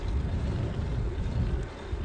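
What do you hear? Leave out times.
Wind buffeting the microphone of an action camera on a moving bicycle, a steady deep rumble mixed with the hiss of the tyres on tarmac.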